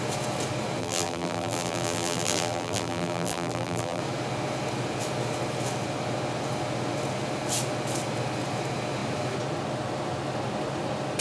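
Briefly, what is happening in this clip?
TIG welding arc on a silicone bronze puddle, at about 86 amps.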